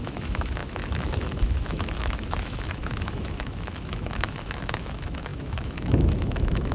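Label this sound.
wind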